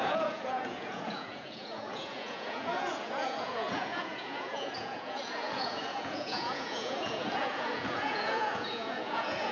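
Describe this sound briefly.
Basketball being dribbled on a hardwood gym floor during play, with indistinct voices from players and spectators echoing in the hall.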